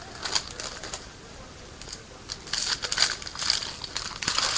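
A foil trading-card pack (2012 Bowman Jumbo) being torn open and crinkled in the hands, in a string of short crackling, rustling bursts that come thickest in the second half.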